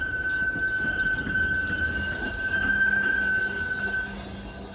Zeelaan/Dorpsplein, Lombardsijde, Belgien - Trams
"Kusttram" trams screeching in a curve. Zoom H4n.
Middelkerke, Belgium